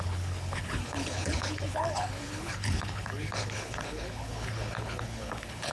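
Footsteps walking on a roadside, a string of short, sharp steps, two of them louder about a second and a half and two and a half seconds in, over a steady low hum and faint voices.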